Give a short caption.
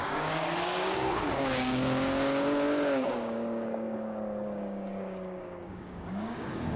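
BMW G82 M4's S58 twin-turbo inline-six, fitted with catless downpipes and running with the exhaust valves open, accelerating hard.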